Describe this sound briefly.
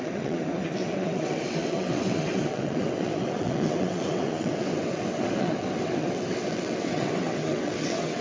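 An R68 subway car running, heard from inside the car: a steady rumble of wheels on rail.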